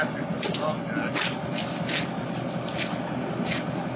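Steady low outdoor hum, like distant vehicles, with a few short light clicks and taps scattered through it.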